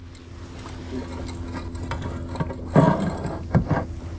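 Camera handling noise: knocks and clicks as an action camera is shifted and re-set on its kayak mount, with one louder thump about three seconds in, over a steady low hum.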